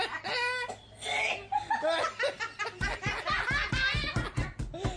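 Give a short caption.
People laughing hard together, belly laughs and giggles in quick pulses.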